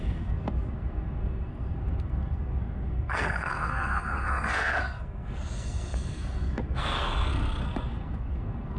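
A person breathing hard: three long, noisy breaths, the loudest about three to five seconds in, over a low steady rumble. There are two sharp clicks, one near the start and one about seven seconds in.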